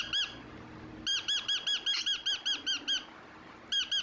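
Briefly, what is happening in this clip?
An African elephant gives a short trumpet call.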